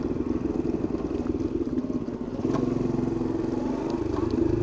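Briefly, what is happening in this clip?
Small motorbike engine running steadily at low speed while riding, with scattered rattles and knocks from the bike over the rough track.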